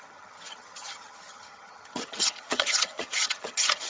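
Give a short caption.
Irregular clicking and clattering of hoses, connectors and small metal and plastic engine-bay parts being handled and pushed into place, in bunches of rapid clicks with short pauses between them.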